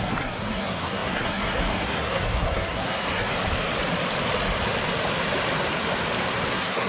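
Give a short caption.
Shallow, rocky stream running fast over stones and small drops: a steady rush of water.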